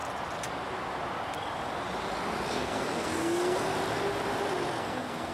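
Road traffic going by, swelling as a box truck passes about three to four seconds in.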